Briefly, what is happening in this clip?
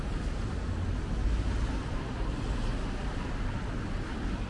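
City street traffic on wet roads: cars passing with a hiss of tyres over a steady wash of noise.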